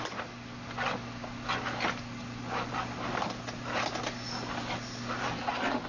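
Irregular rustles, scrapes and light knocks of equipment being handled in an aluminium carrying case as an inspection camera's cable is gathered up, over a steady low hum.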